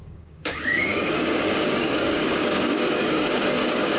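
Electric mixer grinder switched on about half a second in, its motor spinning up with a brief rising whine and then running loud and steady; it starts to die away near the end.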